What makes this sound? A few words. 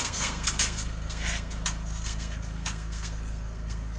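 pickup truck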